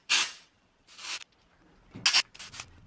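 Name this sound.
aerosol spray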